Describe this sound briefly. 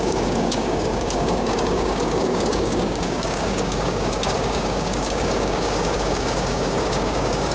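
Heavy thunderstorm rain pelting a vehicle's roof and windshield, heard from inside the cabin: a dense, steady hiss of a downpour with many sharp individual hits.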